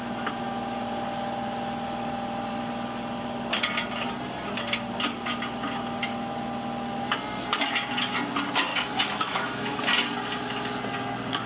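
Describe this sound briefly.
Kubota KX91-3 mini excavator's 28 hp Kubota diesel running steadily as the machine is operated, its note shifting a few times. Bouts of clattering and knocking come and go as it works.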